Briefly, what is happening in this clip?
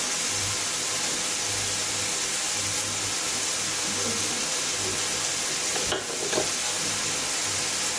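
Steady sizzle of minced-meat-filled tortillas frying in oil in a pan.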